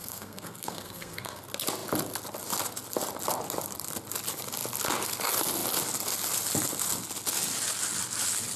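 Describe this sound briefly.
Plastic shrink-wrap being picked at and peeled off a trading-card box, crinkling and tearing.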